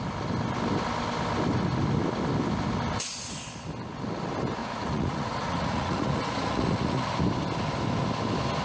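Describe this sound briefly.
Mack E7 12.0-litre inline-six turbo diesel of a heavy truck running steadily, with a steady high whine over the engine.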